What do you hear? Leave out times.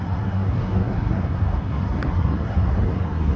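Steady low rumble of road traffic, vehicles running and passing nearby, with a couple of faint clicks.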